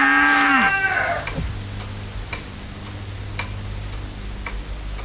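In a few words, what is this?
cow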